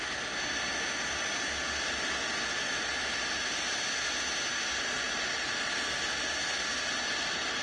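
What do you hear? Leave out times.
Four Pratt & Whitney JT9D turbofans of a Boeing 747SP running at taxi power.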